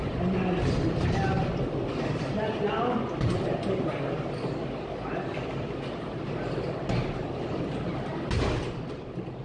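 A few sharp thuds of strikes landing on a heavy punching bag, the loudest a little before the end, with a low voice talking in between.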